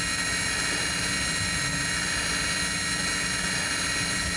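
Electric parking brake actuator motor of a 2016 Lexus RX350 running steadily as it winds the rear caliper piston all the way back for brake service mode, heard as an even high whine with hiss.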